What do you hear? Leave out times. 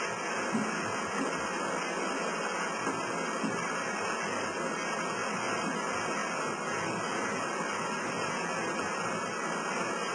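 A frame sawmill in full operation, its saw frame, drive belts and shafting all running as a log is cut.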